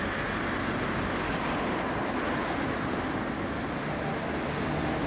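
2006 Yamaha YZF-R6 inline-four idling steadily through an SC-Project GP M2 slip-on silencer, with a steady rushing hiss over it.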